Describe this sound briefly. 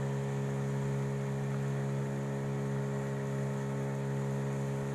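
A boat's outboard motor running steadily at cruising speed.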